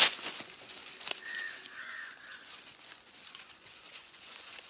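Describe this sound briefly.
Crows cawing: two pairs of short caws.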